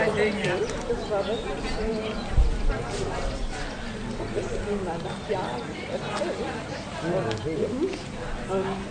Neustadt an der Weinstraße, Deutschland - Hambacher Schloß